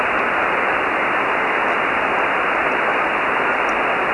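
Steady hiss of band noise from a Yaesu FTDX101D receiver tuned to upper sideband on the 20-metre band, thin and with no high end because of its 3 kHz receive filter; no station is heard as the sub receiver is tuned.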